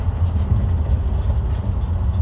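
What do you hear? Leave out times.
Osaka Metro New Tram rubber-tyred automated train running on its guideway, heard from inside the front car.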